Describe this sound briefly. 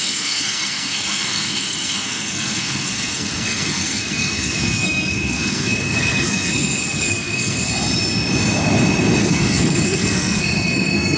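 Freight train of tank cars rolling slowly past with a continuous chorus of high-pitched brake and wheel squeals over the rumble of the wheels on the rails. It sounds like every brake on the train is applied.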